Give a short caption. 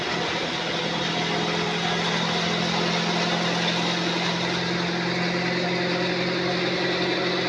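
Sawmill log band saw running and cutting through a teak log: a steady mechanical drone with hiss.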